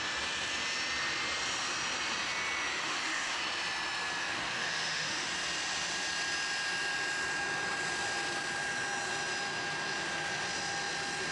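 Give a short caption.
Blackburn Buccaneer's twin Rolls-Royce Spey turbofan engines running as the jet taxis.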